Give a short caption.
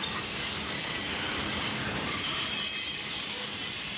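Loaded autorack cars of a CSX freight train rolling past, a steady rumble of steel wheels on rail with some clacking over the joints. Thin, high-pitched wheel squeals come and go throughout.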